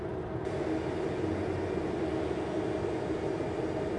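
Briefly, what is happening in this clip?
Steady hum of a CNC press brake's hydraulic power unit running idle, its electric motor and pump turning without a bend stroke.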